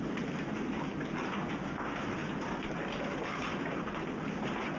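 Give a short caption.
A crowd of people walking together, a steady dense patter of many footsteps with no one speaking.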